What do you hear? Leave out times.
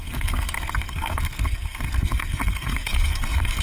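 Mountain bike rattling down a rocky trail, its tyres and frame clattering over stones, with wind rumbling on the microphone. Sharp knocks from hard hits come throughout.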